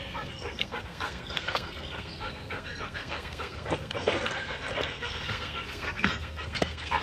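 Excited Siberian huskies panting, with scattered short rustles and knocks as they jostle close by.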